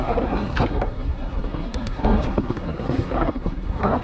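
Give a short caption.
Wind buffeting the camera microphone and tyres rolling over dirt singletrack at speed, with irregular knocks and rattles from the mountain bike over bumps.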